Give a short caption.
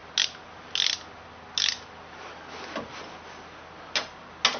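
Click-type torque wrench ratcheting jack plate bracket bolts tight, in short scattered runs of clicks, the wrench being brought to its 50 foot-pound setting.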